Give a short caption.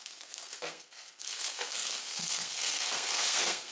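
Plastic shrink-wrap being torn and peeled off a cardboard book box and crumpled, in irregular bursts of crinkling and crackling with a few sharp clicks from handling.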